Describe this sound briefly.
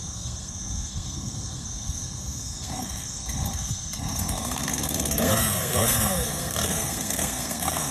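Chainsaw engine revving briefly.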